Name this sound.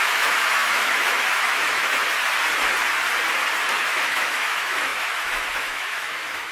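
applause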